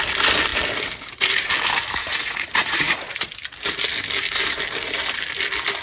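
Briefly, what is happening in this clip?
Close rustling and crinkling handling noise with scattered light clicks, as a piston ring is picked up and handled.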